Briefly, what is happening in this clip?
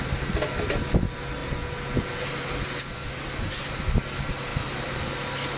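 Steady hum of workshop machinery.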